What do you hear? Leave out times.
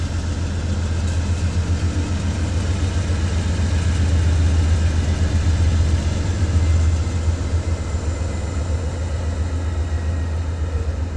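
Diesel-electric freight locomotives of a Norfolk Southern consist running past at close range, their engines making a deep, steady drone.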